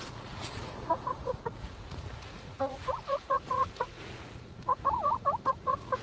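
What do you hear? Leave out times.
Hens clucking as they forage, in about four short runs of quick, pitched clucks with pauses between them.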